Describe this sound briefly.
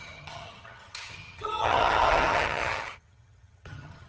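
Table tennis rally: the ball clicks rapidly back and forth off the bats and table, echoing in a large hall.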